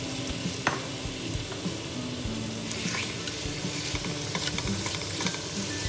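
Raw chicken pieces sizzling in olive oil in a stainless steel pot, stirred with a wooden spatula that scrapes and clicks against the pot, with a sharper knock about half a second in.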